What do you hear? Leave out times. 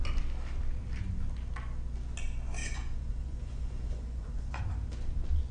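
A fork clinking and scraping against a plate as someone eats, in a handful of scattered short clicks.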